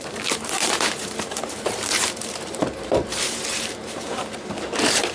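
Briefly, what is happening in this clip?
Plastic card-pack wrappers crinkling and tearing as Panini Prizm hobby packs are opened and handled, in irregular bursts.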